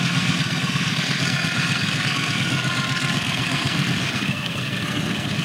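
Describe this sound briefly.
T-bucket hot rod's V8 engine running through open chrome headers, idling steadily with a few short throttle blips that raise and drop its pitch.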